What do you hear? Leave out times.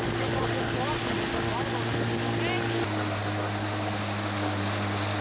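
Small boat's motor running at a steady speed on the river, with wind and water noise on the microphone.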